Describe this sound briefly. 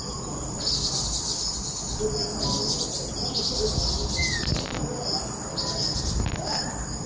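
A steady chorus of chirping insects, high-pitched and finely pulsing throughout. A few short gliding chirps and several sharp clicks come and go over it.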